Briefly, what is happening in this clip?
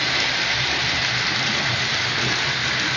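H0-scale model freight train running on the layout.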